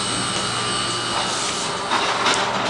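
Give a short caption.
Steady hum and hiss of running laboratory equipment, with a couple of sharp clicks.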